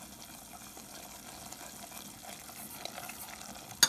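Butter-and-flour roux sizzling in a saucepan as a wire whisk stirs it while it thickens, with one sharp knock about four seconds in.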